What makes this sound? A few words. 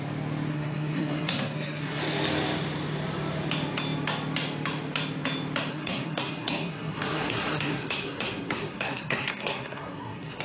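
hammer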